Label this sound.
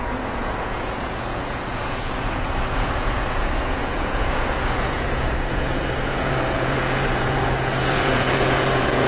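aircraft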